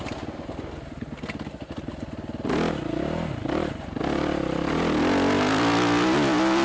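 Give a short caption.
Suzuki motocross bike engine revving hard and easing off again and again, its pitch rising and falling with throttle and gear changes as it is ridden over a dirt track.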